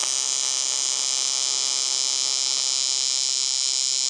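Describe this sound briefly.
AC TIG welding arc on aluminum from a Longevity Tigweld 200SX welder: a steady buzz.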